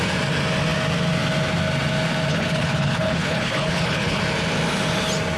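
Steady fan hum with a faint, thin whine held on one note.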